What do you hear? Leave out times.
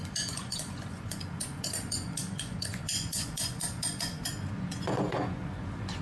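Utensils clinking and scraping against a glass bowl and a frying pan as miso dissolved in dashi is stirred and poured into pork miso soup.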